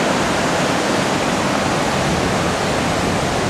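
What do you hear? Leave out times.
Caribbean Sea surf breaking on a rocky shore: a steady rush of waves.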